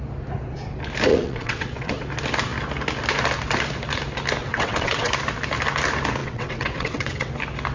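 Rapid, irregular metallic clicking and rattling, starting about a second in, as the flywheel is worked by hand at its hub on the Porsche 911 engine's crankshaft.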